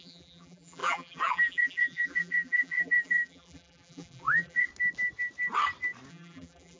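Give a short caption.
Zwartbles sheep and lambs bleating repeatedly: deep ewe calls and a higher call that rises.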